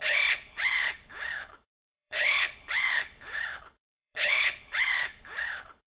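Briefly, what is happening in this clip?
Blue-and-yellow macaw squawking: harsh calls in groups of three, each call falling in pitch.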